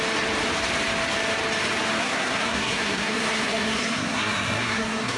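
Fully automatic horizontal cardboard baler and its chain feed conveyor running: a steady machine noise with several steady hums, a deeper hum joining near the end.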